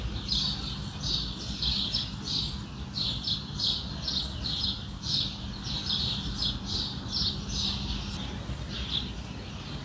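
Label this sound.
bird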